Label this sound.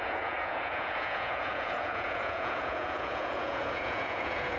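jet airliner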